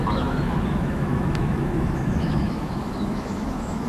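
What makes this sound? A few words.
bird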